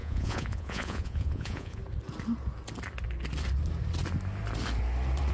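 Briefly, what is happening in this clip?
Footsteps on a snowy sidewalk, heard as irregular short crunches, with clothing rustle.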